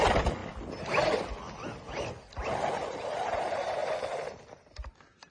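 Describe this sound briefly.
Bezgar HM124 RC truck's 2847 brushless electric motor running under throttle as the truck drifts, its tyres churning and spraying snow. The sound comes in surges.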